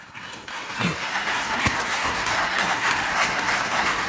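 An audience applauding, swelling over the first second and then holding steady.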